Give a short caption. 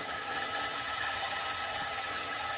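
Small milling machine's spindle starting with a click and running up to a steady high whine with gear noise while it drills the crank pin hole.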